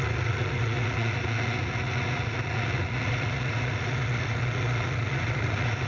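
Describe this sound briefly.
Motorcycle engine running at a steady cruising speed, its pitch easing up and down a little through the bends, under a constant rush of wind and road noise.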